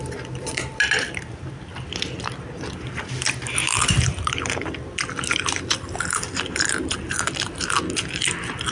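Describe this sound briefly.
Close-up crunchy chewing and biting of pig throat cartilage, many irregular crunches throughout.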